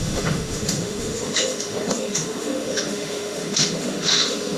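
Brother DCP-9020CDW colour multifunction printer running a mono copy job: a steady low mechanical hum with a few light clicks and ticks, the sharpest about three and a half seconds in.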